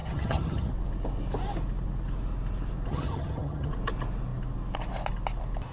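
A car engine running, heard from inside the cab as a steady low drone with a few sharp clicks. The drone stops near the end.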